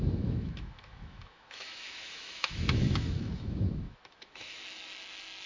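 Cordless electric screwdriver running in three short bursts, with small clicks between them, as it backs screws out of a laptop's top case.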